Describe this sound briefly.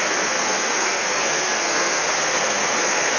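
River in flash flood after a thunderstorm.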